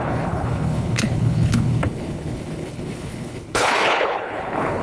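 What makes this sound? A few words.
rifle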